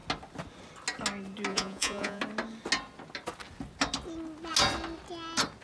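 Metal clicks and rattles of a trailer's compartment door latch being worked and locked by hand, with a sharp click a little before the end.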